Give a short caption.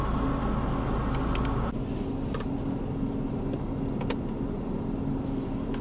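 Steady low hum of an idling motor vehicle engine.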